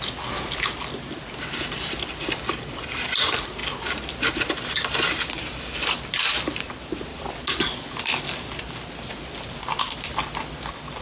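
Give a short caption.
A person chewing and eating food close to the microphone: faint scattered mouth clicks, with a few louder short bites.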